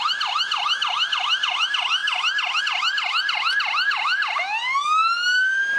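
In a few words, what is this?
siren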